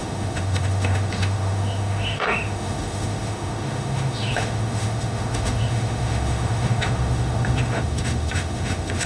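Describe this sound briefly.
Hammer striking a steel pin punch to drive a pin out of a lever clamped in a vise.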